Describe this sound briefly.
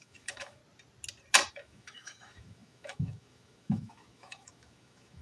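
Irregular light clicks and taps of small plastic and metal parts, the wheelsets, chassis and body of a toy railway truck, being handled and fitted together by hand.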